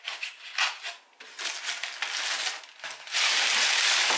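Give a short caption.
Plastic wrap crinkling and cardboard scraping as a boxed amplifier is slid out of its cardboard carton.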